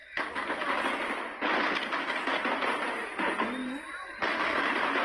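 Fireworks crackling: a dense, rapid crackle of many small sharp pops. It breaks out suddenly three times: just after the start, about one and a half seconds in, and again near the end.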